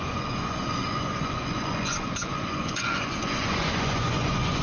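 Camp stove burner running under a pot of rolling boiling water, a steady rumbling hiss, as rice noodles go into the pot. A few light metallic clinks come around the middle, from stainless steel chopsticks against a steel bowl.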